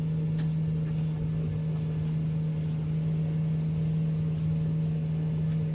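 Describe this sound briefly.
Tractor engine running at a steady speed under the load of a hay mower, heard from inside the cab as an even drone.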